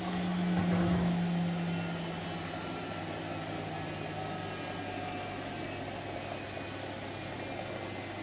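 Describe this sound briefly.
Bosch Serie 4 front-load washing machine spinning its drum with a steady motor hum.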